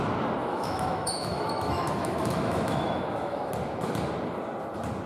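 A volleyball hitting the hardwood floor of a sports hall right at the start, then a few fainter ball knocks over a steady, echoing hall hubbub of players' voices. A brief shoe squeak about a second in.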